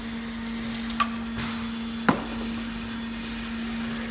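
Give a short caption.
Semi-automatic round-bottle labeling machine running with a steady electric-motor hum. Three sharp clicks come through it as bottles are set into the rollers.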